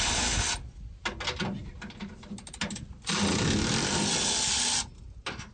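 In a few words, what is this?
power tool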